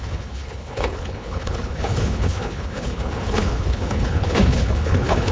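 A low rumble that grows louder, with sharp thuds and slaps about once a second.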